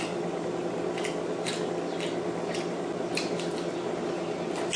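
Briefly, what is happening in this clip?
Eating sounds: scattered short wet clicks and smacks of chewing sushi, with light chopstick taps, over a steady low hum.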